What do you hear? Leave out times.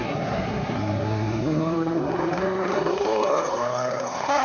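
Small electric RC buggy's motor and gears whining, the pitch climbing again and again as it accelerates, over tyre noise on the ground.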